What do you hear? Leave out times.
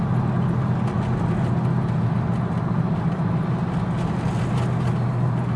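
Steady engine hum and road noise heard from inside a moving vehicle.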